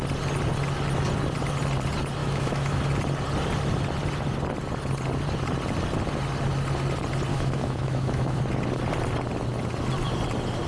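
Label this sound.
motorcycle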